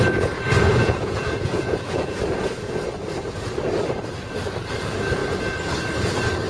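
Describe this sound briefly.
Double-stack intermodal container cars of a freight train rolling past, wheels rumbling and clicking over the rail joints, with a steady high-pitched tone over the clatter.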